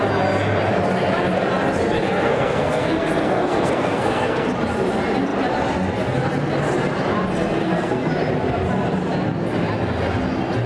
Orlando Airport, waiting in lounge, Florida
Orlando Airport, Florida. Crowds, Field.
Orlando, FL, USA, 10 May 2010